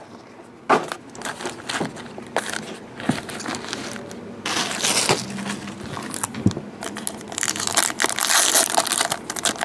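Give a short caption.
Foil baseball card packs being handled and torn open.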